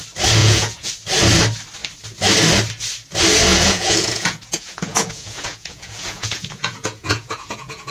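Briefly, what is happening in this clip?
Crinkly rustling and rubbing of cotton fabric layered over a plastic woven-sack liner as it is pushed, smoothed and turned by hand, in irregular bursts.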